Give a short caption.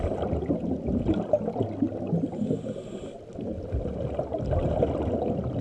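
Muffled underwater rushing and gurgling, heard through a waterproof camera housing. It swells and eases in slow waves, with a fine crackle in it.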